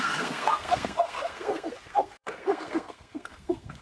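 River water splashing heavily as a person lunges and thrashes through a shallow stream, loudest in the first second, then settling into lighter sloshing.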